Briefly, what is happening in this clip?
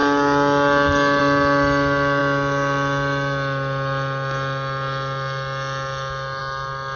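Model airplane's two-stroke gasoline engine.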